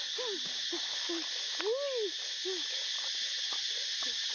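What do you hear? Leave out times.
A steady high insect drone, with repeated short animal calls that rise and fall in pitch.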